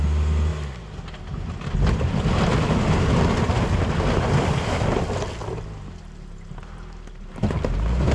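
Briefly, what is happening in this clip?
Car engine revving in repeated surges as the car forces its way through thin ice and shallow water, with a continuous rush of breaking ice and splashing.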